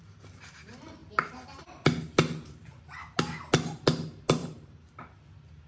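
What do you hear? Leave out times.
Cleaver striking a garlic clove on a wooden chopping board.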